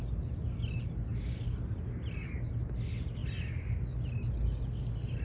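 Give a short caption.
Shoreline ambience: a steady wash of gentle surf.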